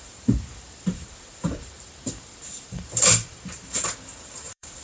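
A run of dull knocks and thumps, about one every half second, with one sharper clack about three seconds in.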